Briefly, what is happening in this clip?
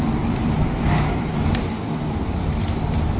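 Steady low mechanical hum of machinery running, with scattered light clicks and scrapes of a long knife cutting a tuna along its backbone.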